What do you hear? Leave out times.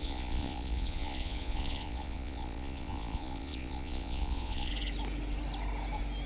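Outdoor ambience of scattered wild bird chirps and short calls, with two brief rattling trills, over a steady low hum.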